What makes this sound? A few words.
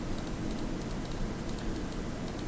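computer mouse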